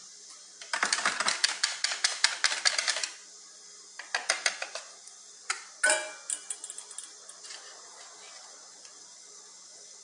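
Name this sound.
spoon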